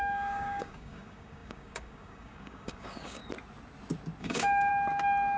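A steady, high-pitched electrical whine in a 1997 Toyota Supra Turbo's cabin cuts off about half a second in as the car's power is switched off. A few sharp clicks of the key and switches follow, and the whine comes back near the end as the power is switched on again.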